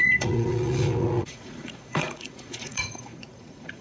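Microwave oven keypad beeps once as start is pressed, and the oven starts running with a steady hum that cuts off about one and a half seconds in. Then two sharp clinks of a spoon against a bowl, about a second apart.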